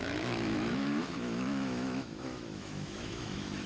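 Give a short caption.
Motocross dirt bike's engine, heard from a camera mounted on the bike, revving hard and falling back again and again as the rider races, shifts and brakes for turns.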